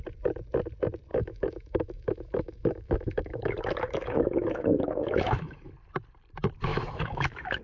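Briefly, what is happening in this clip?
Underwater sound picked up by a diver's camera.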